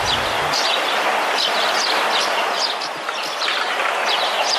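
Birds chirping, many short high calls one after another, over a steady hiss of outdoor ambience.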